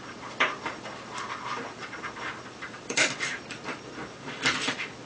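Small screw and nut being handled and fitted by hand into carbon-fiber mount plates: scattered light clicks and scratches, the sharpest cluster about three seconds in.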